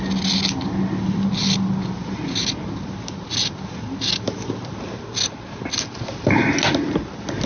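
Scissors snipping through stretch cotton T-shirt fabric in a series of short snips, about one a second, with the sharpest snip near the end.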